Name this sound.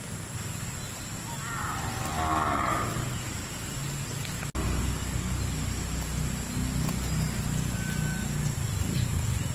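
goat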